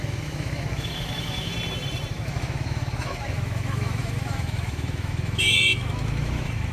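Vehicle horns on a crowded road: a faint, longer horn about a second in, and a short, loud horn toot about five and a half seconds in, over a steady low rumble.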